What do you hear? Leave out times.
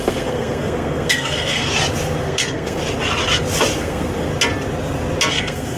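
Long metal ladle scraping and knocking against a large iron kadai, at an irregular pace, as chicken liver pieces are stir-fried with sizzling, over a steady low hum.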